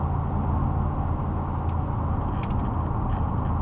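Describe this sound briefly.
Exhaust of a 2006 Ford Mustang GT's 4.6-litre V8 through a Pypes off-road X-pipe (no catalytic converters) and Magnaflow axle-back mufflers, a steady low drone at an even engine speed as heard inside the car's cabin.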